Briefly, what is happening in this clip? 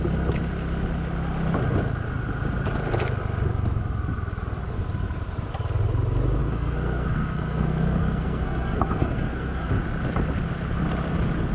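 Motor scooter engine running at low road speed.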